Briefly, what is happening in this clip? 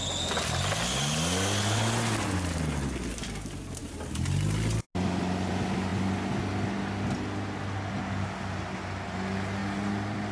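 Off-road UAZ four-wheel-drive engine revving up and down as it works through slush and mud.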